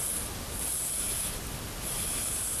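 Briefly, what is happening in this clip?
Graphite pencil scratching across drawing paper in about four shading strokes.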